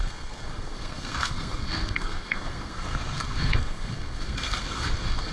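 River water splashing and sloshing as plastic buckets are scooped through the shallows and poured over an elephant. A few sharp clicks break through, the loudest about three and a half seconds in.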